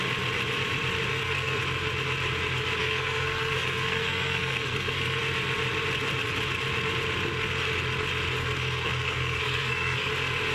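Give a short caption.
Onboard sound of a small racing car's engine held at high revs at racing speed, its pitch dipping and rising slightly through the turns.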